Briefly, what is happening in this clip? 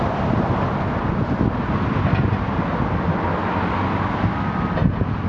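High-reach demolition excavator's diesel engine running steadily.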